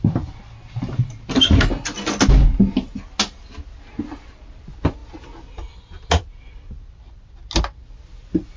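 Footsteps and knocks moving through the small interior of an Airstream travel trailer, with several sharp clicks; one of them, a little past halfway, is the wall rocker switch for the RV water heater being pressed.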